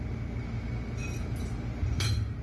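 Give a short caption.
Steady low mechanical hum of a small gym room, broken by a few sharp metallic clinks and knocks from a cable weight machine's stack and fittings as it is worked.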